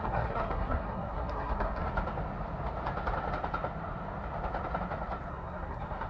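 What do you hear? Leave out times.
A steam-hauled passenger train coasting downhill, its coaches rolling by with wheel clickety-clack and fading into the distance.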